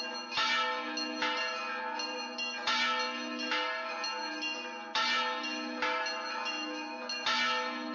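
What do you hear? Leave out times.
A large church bell swung full circle (rung "al vuelo").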